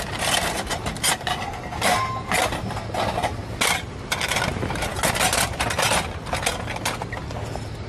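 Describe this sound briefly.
Sharp metal clinks and knocks of a folding steel camp stove being put together, its panels and rods slotted into place.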